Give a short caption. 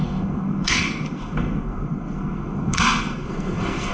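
Dog nail clippers snapping through a dog's toenails.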